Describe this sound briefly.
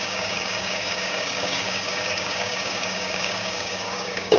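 Thick tomato and spice masala sizzling and bubbling in oil in a kadhai as it is fried down, a steady spattering hiss.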